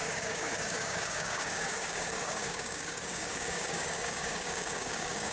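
Homemade metal lathe running, its motor and belt-driven headstock making a steady mechanical hum and rattle; the sound drops a little about three seconds in.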